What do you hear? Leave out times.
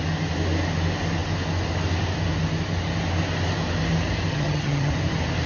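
Steady low hum of self-serve car-wash machinery running, over an even hiss of water spraying in the wash bay.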